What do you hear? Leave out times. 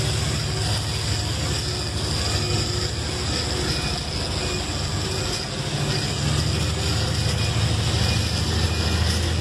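Small battery-powered walking robot kit's gear motor and leg mechanism running continuously as it walks.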